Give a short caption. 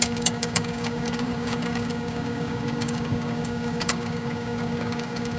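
A steady hum made of a few even tones, with scattered light clicks and knocks from hands and tools working in an engine bay.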